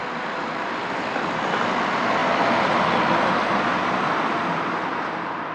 Student Housing Association, Donegall St, Belfast, UK - St Anne’s Cathedral
Recording of a few vehicles driving in the area, with distant voices and birds flying around.
County Antrim, Northern Ireland, United Kingdom, 27 March 2021, ~18:00